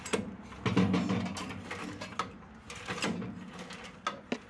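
Recoil pull starter of a Champion wood chipper's small gas engine being drawn out slowly, fitted with a coated steel-cable pull cord, its ratchet clicking and rattling through a series of short tugs as the starter is worked to the right spot before a start.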